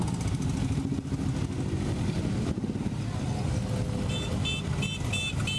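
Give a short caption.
Many motorcycles and ATVs running past in a parade.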